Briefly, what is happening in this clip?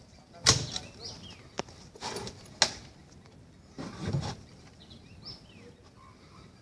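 Wild Asian elephant stepping onto and along a wooden plank boardwalk, the planks giving scattered knocks and thuds under its feet.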